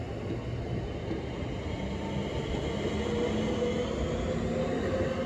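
Southeastern Class 465 Networker electric multiple unit moving past at close range: steady rumble of wheels on rail. Over the last few seconds a faint whine rises slightly in pitch.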